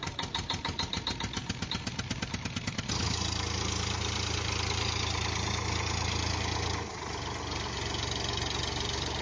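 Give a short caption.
Tractor engine sound added over the footage.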